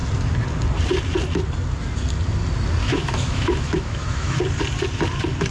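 Steady low rumble of street traffic, with short clicks and rustles of plastic sauce cups and a plastic bag being handled.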